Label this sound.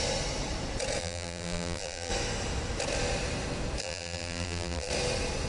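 clock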